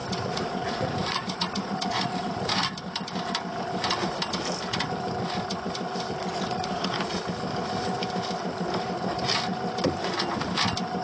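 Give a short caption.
Spinning reel being cranked steadily as a bass is played on a bent rod, a fast mechanical whirr of the reel's gearing.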